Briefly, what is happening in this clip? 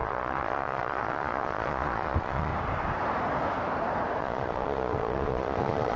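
Continuous motorway traffic: heavy diesel lorries and cars passing at speed, a steady roar of tyres on the road surface with engine drone underneath. It swells and fades as each vehicle goes by.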